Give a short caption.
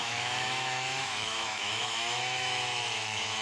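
Chainsaws cutting through a thick felled tree trunk, for most of the stretch two saws at once, one of them a Stihl. Their two-stroke engines run near full throttle, the pitch sagging and recovering again and again as the chains bite into the wood.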